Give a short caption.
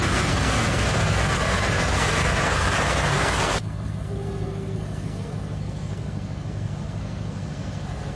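Land Cruiser HDJ80's 4.2-litre straight-six turbodiesel working hard under load, with its 40-inch mud tyres churning and throwing up mud and water.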